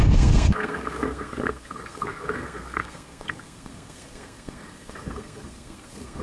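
Wind buffeting the microphone with a low rumble, cut off suddenly under a second in; then a kayak paddled gently on calm water, with soft splashes and drips from the paddle strokes and a few small clicks.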